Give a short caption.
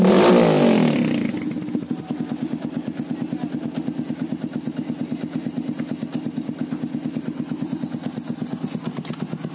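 Yamaha Vega Force i's single-cylinder four-stroke engine through an Endurance aftermarket muffler, idling.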